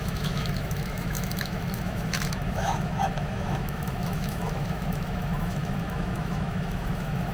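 Ramen noodles and broth pouring from a pot into a ceramic bowl: a soft, wet pour with a few faint clicks, over a steady low hum.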